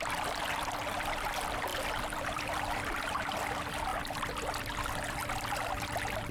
Edersee, Fahrt mit einem Elektroboot
Germany, 7 August 2010